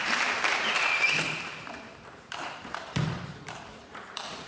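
Table tennis ball clicking off bats and table during a rally, in irregular sharp clicks. For the first two seconds a loud rush of background noise sits under the clicks, then fades.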